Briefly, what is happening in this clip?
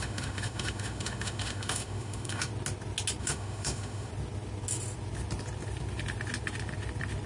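Scattered light clicks and ticks of a small screwdriver turning out the screws in a plastic laptop base, with the occasional small screw being handled, over a steady low hum.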